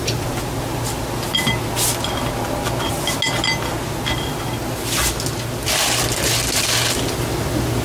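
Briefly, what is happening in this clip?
Gloved hand tossing shredded vegetables with red pepper sauce in a glass bowl: rustling of the plastic glove and wet vegetables.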